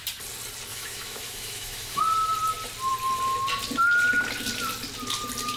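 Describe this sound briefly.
Kitchen faucet running water into the sink.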